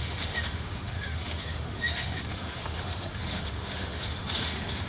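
A team of draught horses pulling a horse-drawn plough: scattered hoof falls and small clinks from the harness chains and plough, over a steady low rumble.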